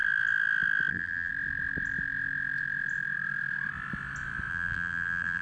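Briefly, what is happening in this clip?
Several American toads trilling: long, steady, high-pitched trills that overlap at slightly different pitches, the males' breeding call.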